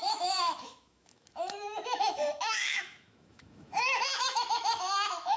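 A baby laughing hard in three bouts of rapid, high-pitched laughter separated by short pauses; the last and longest bout starts about three and a half seconds in.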